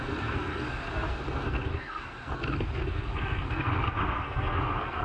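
Loud rushing, churning water from a big surge of foaming water welling up in a crowded bathing pool. It dips briefly about two seconds in, then comes back louder.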